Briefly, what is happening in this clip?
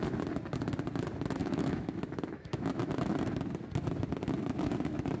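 Bolognese-style ground battery of firecracker salutes going off in a dense, rapid barrage of bangs that surges in waves, with aerial shells bursting overhead.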